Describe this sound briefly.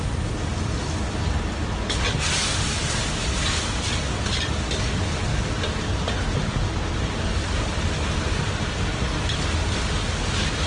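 Noodles and sauce sizzling in a hot carbon-steel wok as a ladle stirs and scrapes, over the steady rumble of a gas wok burner.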